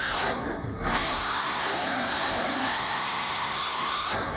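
FPV drone's brushless motors and propellers whining, the pitch rising and falling with the throttle. The pitch drops sharply about a second in and again near the end, then climbs back.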